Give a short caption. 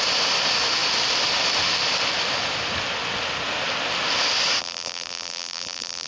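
Heavy rain falling steadily on roofs and pouring off a metal awning in a windy storm.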